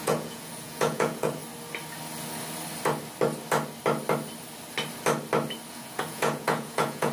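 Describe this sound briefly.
Heavy meat cleaver chopping a skinned chicken into pieces on a thick wooden chopping block: sharp chops in quick runs of two to five, with short pauses between.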